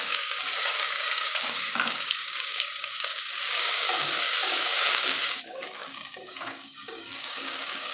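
Sliced onions sizzling loudly in hot oil with cumin seeds as they are tipped into the pot and stirred with a spatula. The sizzle drops noticeably about five and a half seconds in and carries on more quietly.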